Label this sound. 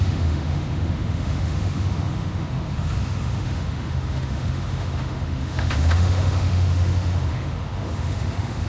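buggy engine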